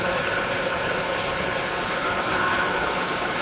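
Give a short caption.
Steady hum of a ventilation system: fan noise and air rushing through ducts, with several constant tones over an even hiss.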